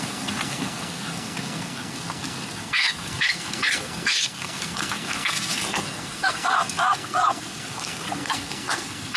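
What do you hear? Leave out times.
Baby monkey crying.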